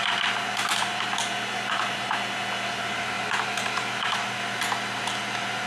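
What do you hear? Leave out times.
Typing on a computer keyboard.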